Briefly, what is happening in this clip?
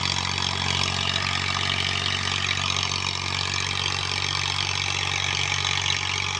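Massey Ferguson 240's Perkins three-cylinder diesel running steadily under load as it drives a rotavator tilling the soil.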